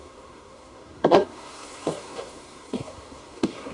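A metal ladle stirs and scrapes meat and onions frying in a steel wok. It knocks against the pan four times, loudest about a second in, over a faint sizzle.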